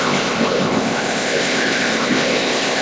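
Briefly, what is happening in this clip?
An EP07 electric locomotive and its passenger coaches running past along the platform.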